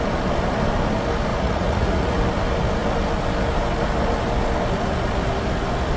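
Mercedes-Benz Tourismo coach driving at speed: a steady rush of tyre and road noise with a low engine hum underneath.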